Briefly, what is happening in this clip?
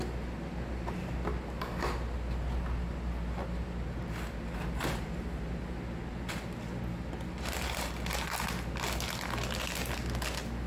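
A cardboard toy box being opened and handled, with scattered light clicks and taps.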